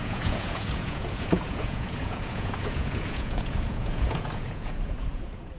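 Wind buffeting the microphone in a steady low rumble, over the wash of water around boats. The sound cuts off suddenly near the end.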